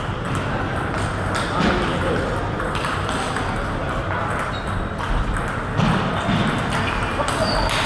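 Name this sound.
table tennis ball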